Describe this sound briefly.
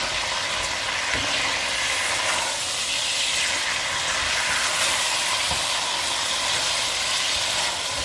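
Meat and sliced onions sizzling steadily in hot oil in a Kukmara cast aluminium kazan as the onions are fried toward golden, with faint scrapes and ticks of a spatula stirring them.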